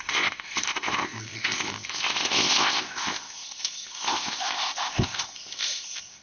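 A green cloth drawstring bag rustling and crinkling as hands grip it and pull its mouth open, with scattered sharp snaps of dry leaves and twigs.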